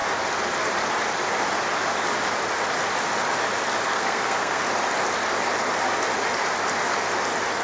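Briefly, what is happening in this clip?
Steady rush and splash of water in a koi holding tank, even and unbroken throughout.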